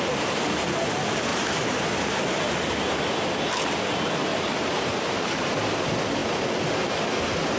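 Tsunami surge: a loud, steady rush of churning floodwater pouring over a seawall and through the streets.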